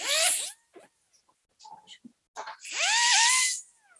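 Polishing disc on a low-speed dental contra-angle handpiece, run in two short bursts against composite veneers. Each burst spins up with a rising whine over a hiss, holds briefly and winds down.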